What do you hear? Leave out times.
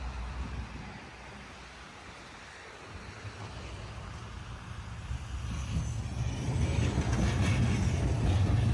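Street traffic noise with wind buffeting the microphone in low rumbling gusts.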